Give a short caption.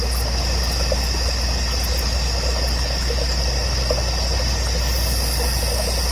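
Steady, unchanging drone.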